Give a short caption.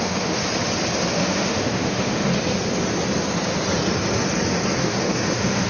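Tractor-powered maize sheller running steadily, a dense mechanical din of the engine and the threshing drum working through corn cobs.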